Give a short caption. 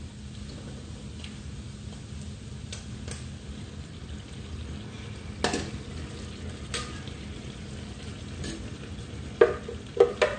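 Red sauce poured from a blender jar into a hot pan of rice, sizzling, while a spoon stirs and knocks against the metal pan.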